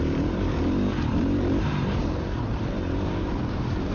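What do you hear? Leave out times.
Dirt bike engine running under way as the bike is ridden along a sandy desert trail, its note rising and easing with the throttle.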